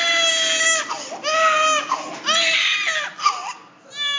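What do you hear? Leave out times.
Infant crying hard in pain from a freshly pierced ear.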